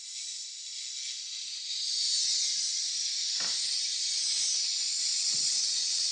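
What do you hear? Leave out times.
B2 Audio Rage H1-Neo 1-inch neodymium tweeter, driven by a car amplifier, playing a very high-pitched, hiss-like sound.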